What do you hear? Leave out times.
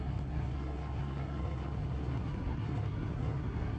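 Car engine and road noise heard from inside the moving car.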